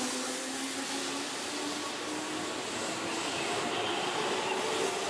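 Keihan electric train pulling along the platform and gathering speed: the traction motors whine, rising steadily in pitch, over a constant rush of wheel and rail noise.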